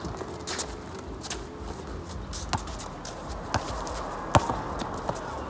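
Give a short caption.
A basketball bouncing on an outdoor concrete court and sneakers moving on it, heard as scattered, irregular thumps and scuffs over a steady low background.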